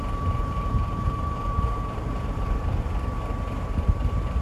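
Diesel engines of truck-mounted mobile cranes running steadily during a lift, a low rumble with a thin steady high whine over it.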